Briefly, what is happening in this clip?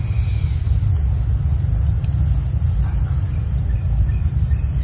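Outdoor insect chorus: a steady high-pitched insect drone over a low rumble.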